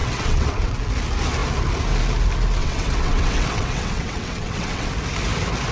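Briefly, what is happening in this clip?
Heavy rain beating on a car's roof and windscreen, heard from inside the car as a steady hiss. Under it runs a low rumble that swells at times, from the storm's wind buffeting the car.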